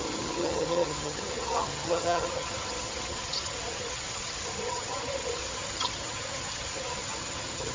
recorded with contact microphone on the one of the oldest lithuanian wooden bridge.